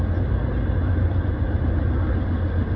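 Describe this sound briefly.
Diesel locomotives of a Norfolk Southern freight train, led by two GE AC44C6M units, approaching: a steady low engine rumble that grows gradually louder as the train comes nearer.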